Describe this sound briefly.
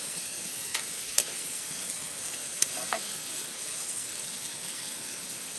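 Sliced onions frying in oil in a pan over a wood fire: a steady sizzle, with scattered sharp clicks and taps.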